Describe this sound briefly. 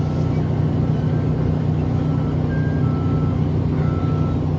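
A large engine running steadily with a low drone.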